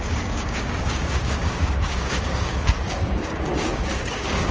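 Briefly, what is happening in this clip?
Wind blowing across the microphone.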